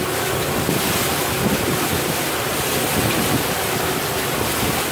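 Wind buffeting the microphone over the steady rush and splash of water along the hull and outrigger floats of an outrigger boat under way.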